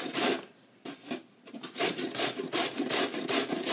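Zucchini being shredded on a stainless-steel box grater: repeated rasping strokes, about three a second, with a pause of about a second near the start.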